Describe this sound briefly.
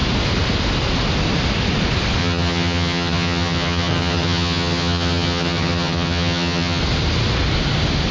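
Loud, steady rush of wind over the GoPro 8's microphone during a fast zipline descent at about 120 km/h.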